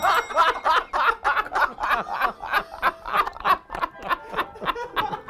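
Men laughing hard together, a rapid, rhythmic ha-ha-ha of about four pulses a second.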